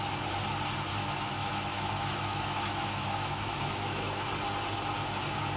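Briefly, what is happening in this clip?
Hoover Dynamic Next DXOA 68C3R-80 washing machine turning its empty drum on a spin-only programme: a steady motor hum.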